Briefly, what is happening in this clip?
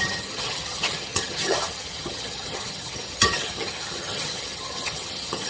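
Metal slotted spoon stirring and scraping minced meat and chopped tomatoes in a frying pan, with a low sizzle of the frying mixture underneath. The spoon's strokes come irregularly, a handful of sharp scrapes against the pan.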